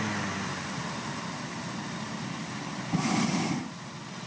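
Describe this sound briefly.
Small engine of a balloon inflator fan running steadily at a constant pitch, blowing cold air into the hot-air balloon envelope.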